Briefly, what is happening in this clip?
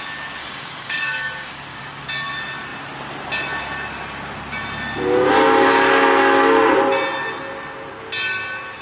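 Steam locomotive 3025's chime whistle blowing long, long, short, long, several tones sounding together: the standard signal for approaching a grade crossing. A bell rings in steady repeated strokes underneath.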